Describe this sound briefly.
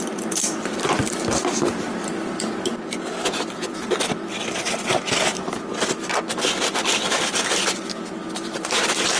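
A cardboard mailing box being opened by hand: packing paper rustling and crumpling, scrapes and clicks of handling on a desk, and a plastic coin tube being lifted out.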